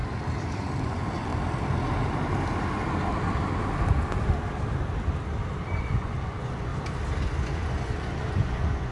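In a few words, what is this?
wind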